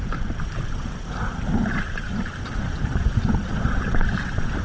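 Kayak paddle strokes splashing and water washing along a tandem sea kayak's plastic hull in open-ocean swell, with wind on the microphone. About four seconds in there is one sharp knock, the loudest sound.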